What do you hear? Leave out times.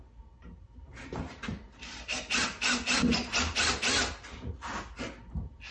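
Cordless drill driving screws into the aluminum quench-vise plates.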